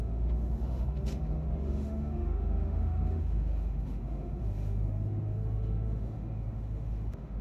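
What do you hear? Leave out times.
Car cabin noise while driving.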